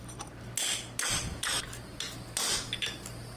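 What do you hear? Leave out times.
Hammer driving a chisel against a failed ball bearing pressed onto a motorcycle final-drive ring gear.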